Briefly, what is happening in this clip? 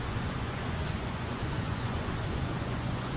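Steady city traffic noise with a low engine hum, with a few faint, short bird chirps now and then.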